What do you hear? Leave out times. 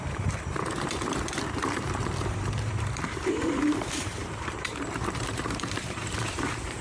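Electric scooter jolting over a rough dirt trail, its frame rattling and knocking over a steady low hum.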